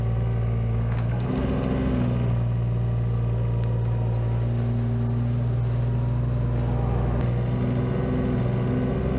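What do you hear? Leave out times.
Kubota KX018-4 mini excavator's diesel engine running steadily at working speed while its arm digs out and lifts an azalea bush by the roots.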